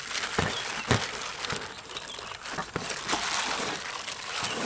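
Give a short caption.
Dry breadcrumbs rustling and crunching as hands toss and press raw chicken drumsticks into a steel tray of crumbs, with many short light taps throughout.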